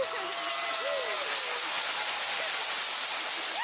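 Crowd of football fans cheering and applauding, with scattered whoops and yells and one loud whoop near the end.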